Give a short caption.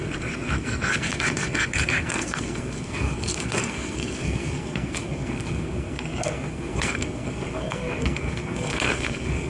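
Fillet knife cutting and scraping through a crappie on a cutting board: irregular small scratches and clicks as the blade works along the fish.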